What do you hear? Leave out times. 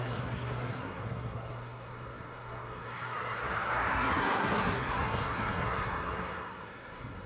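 Road traffic passing close by.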